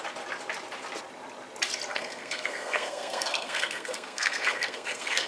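Liquid fabric dye poured from a bottle in a thin stream into a plastic tub of water, trickling and splashing.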